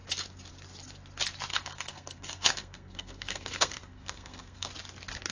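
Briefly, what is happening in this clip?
Trading card pack's wrapper crinkling and tearing as the pack is opened and the cards handled, with irregular sharp crackles.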